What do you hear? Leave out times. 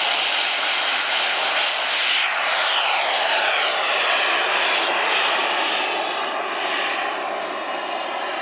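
Small turbine jet engine of a radio-controlled model jet running at high power, a loud hissing whine throughout.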